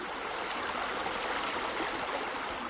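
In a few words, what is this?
water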